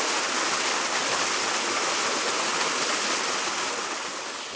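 Small waterfall pouring down a rock face: a steady rush of falling water that fades out near the end.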